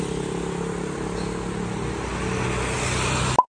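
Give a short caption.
City street traffic, with a motorcycle engine running close by.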